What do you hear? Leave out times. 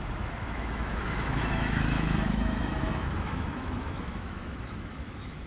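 A car passing close by on the road.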